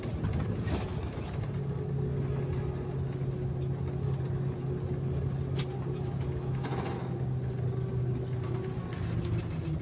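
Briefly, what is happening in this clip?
Bus engine and road noise heard from the driver's cab at cruising speed, a steady drone with a low hum holding one pitch.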